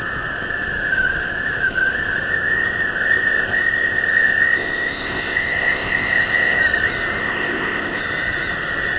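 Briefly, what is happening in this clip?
Bicycle brakes squealing in a steady high whistle.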